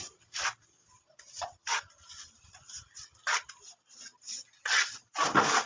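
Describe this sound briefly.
Plastering trowel scraping and smoothing wet cement render on a wall, in irregular strokes with sharp taps and scrapes between them.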